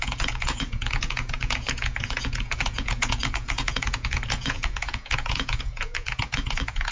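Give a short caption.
Fast, continuous typing on a stock ProtoArc x RoyalAxe L75 mechanical keyboard with Gateron G-Pro Yellow linear switches and thick PBT keycaps: a dense, unbroken run of keystrokes.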